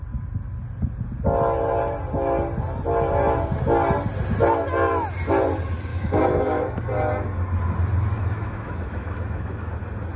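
Diesel locomotive horn played in a rapid series of about seven short chord blasts: an engineer's horn show. Under it the locomotives' diesel engines and wheels rumble past at close range, swelling near the end.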